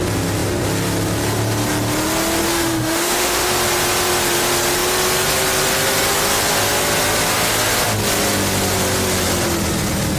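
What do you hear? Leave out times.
Dirt-track stock car's engine at racing speed, heard from inside the cockpit over a steady rush of noise.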